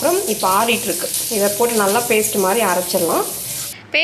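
A woman's voice talking over a steady sizzling hiss from cooking.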